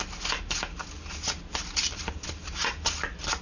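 Small game cards being shuffled by hand: a faint, irregular run of soft clicks and flicks.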